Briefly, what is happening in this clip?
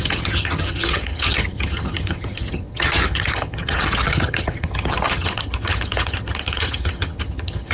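A plastic Ziploc zipper bag crinkling and rustling irregularly as hands knead cucumber pieces and a yogurt-and-miso pickling mix inside it.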